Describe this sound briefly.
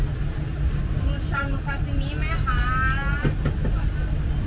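A low, steady outdoor rumble with no clear source, likely traffic.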